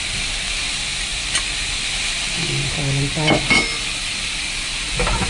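Sliced pork frying in garlic oil in a metal pan, a steady sizzle. A metal ladle clicks against the pan about a second in and twice around three seconds in, as palm sugar is put into the pan.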